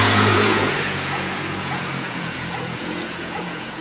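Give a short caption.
A vehicle drives by on the rain-wet street.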